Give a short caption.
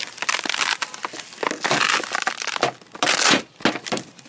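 Close-up rustling and crinkling of a round pink plastic toy being opened and handled on a glass tabletop, with sharp plastic clicks and knocks.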